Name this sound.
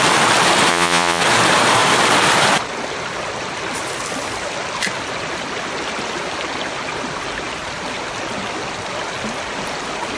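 river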